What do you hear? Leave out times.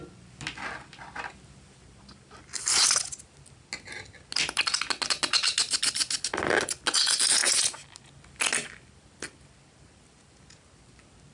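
Hands rubbing and squeezing liquid-filled latex balloons.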